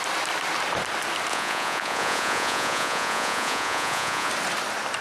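Heavy rain pouring steadily, with a few sharp taps close by, the strongest about one and two seconds in.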